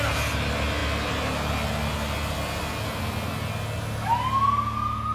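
Fire engine pulling out with a steady low engine rumble. About three and a half seconds in, its siren starts to wind up, one tone rising in pitch and then holding.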